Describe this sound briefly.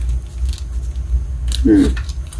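Sheets of stickers being handled and flipped through.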